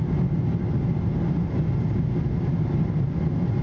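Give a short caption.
Steady cabin noise of a Boeing 777-200 in flight during the climb after takeoff: a deep rumble of jet engines and airflow with faint steady whining tones above it.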